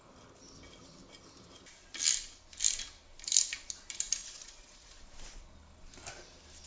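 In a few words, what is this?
ratchet wrench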